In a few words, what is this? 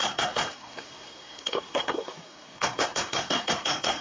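blacksmith hammer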